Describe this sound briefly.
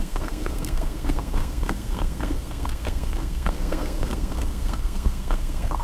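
Close-miked chewing of a turkey sausage, egg and cheese bagel: a steady run of small wet mouth clicks and smacks.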